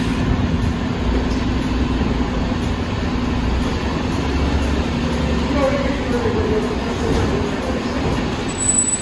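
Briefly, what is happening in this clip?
Volvo rear-loader garbage truck running stationary, its diesel engine and hydraulics giving a steady hum.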